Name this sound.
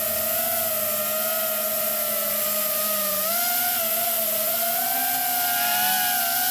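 electric motor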